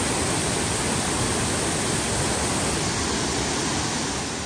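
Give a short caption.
Waterfalls pouring into a pool.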